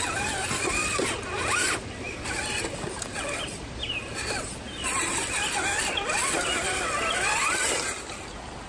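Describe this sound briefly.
Electric motor and gears of an RC4WD TF2 LWB scale crawler whining, the pitch rising and falling with the throttle.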